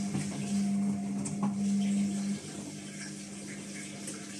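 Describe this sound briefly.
Whirlpool AWE7516 top-loading washing machine running a service test-mode programme: water rushes through it under a steady hum.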